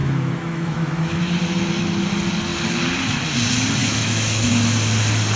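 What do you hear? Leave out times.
Audi A3 quattro driven hard on a wet track: its engine note climbs again and again as it accelerates through the gears, with stretches of steady engine note between. There is a hiss of tyres on the wet surface, and sudden jumps where separate passes are cut together.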